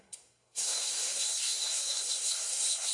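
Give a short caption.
Compressed-air blow gun blasting drill chips out of a freshly drilled hole in an aluminium engine casing.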